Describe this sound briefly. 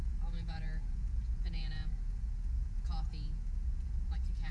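Steady low rumble of a car heard from inside its cabin.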